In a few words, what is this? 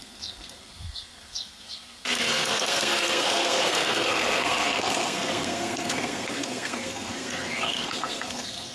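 model train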